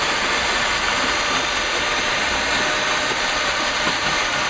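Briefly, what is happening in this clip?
Northern Tool double-auger electric mortar mixer running with its paddles in a bucket of mortar, the motor's whine rising and falling in pitch over and over as its speed changes.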